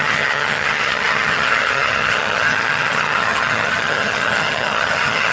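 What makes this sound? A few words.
model train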